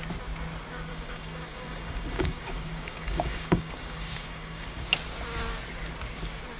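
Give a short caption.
Steady high-pitched chorus of insects trilling without a break, over a low steady hum.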